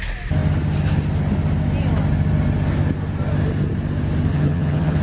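Dive boat's engine running with a steady low drone, heard from on deck. It comes in abruptly about half a second in, replacing a quieter noise.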